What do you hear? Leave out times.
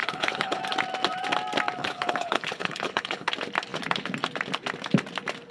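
Small outdoor crowd clapping in applause.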